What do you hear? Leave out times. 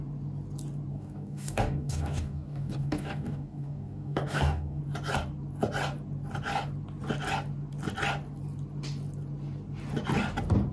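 Kitchen knife cutting raw chicken breast into small pieces on a wooden cutting board.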